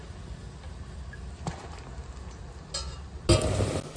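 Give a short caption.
A metal spoon clinking and scraping against a steel frying pan while cooked pakoras are lifted out of hot oil, over a faint sizzle of the oil.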